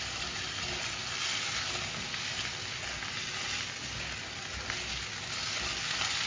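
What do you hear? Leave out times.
Diced potatoes with spices sizzling steadily in hot oil in a stainless steel kadai while they are stirred with a spoon, which now and then clicks against the pan.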